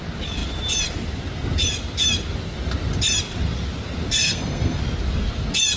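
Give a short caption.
Blue jay giving a string of harsh, squawking jay calls, about eight short calls at irregular intervals, the last one loudest.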